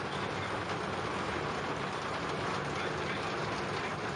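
Hail pelting down steadily on a roof, a dense, even patter that starts suddenly.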